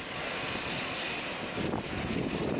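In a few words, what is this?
jet engine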